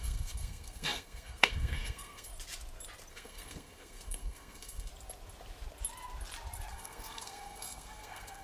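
Two excited dogs jumping up at a person, whining and yipping, with heavy thumps and bumps against the camera about a second and one and a half seconds in. A thin, drawn-out dog whine runs through the last few seconds.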